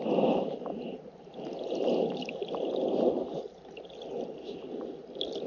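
Underwater ambience picked up by a submerged camera: a low, muffled rumbling that swells and fades every second or so, with faint crackling over it.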